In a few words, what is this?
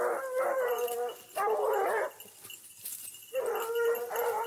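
hound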